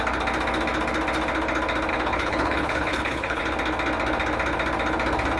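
Tractor diesel engine running steadily at idle, a fast, even clatter.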